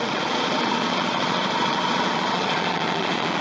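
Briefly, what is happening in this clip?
CAT 352F hydraulic excavator's diesel engine and hydraulics running steadily while it digs and swings loaded buckets, a continuous drone with a constant high whine.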